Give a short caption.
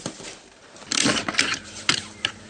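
Hard plastic clicks and rattles from a pannier's adjustable mounting hooks being handled and moved along the mounting rail, in two bunches.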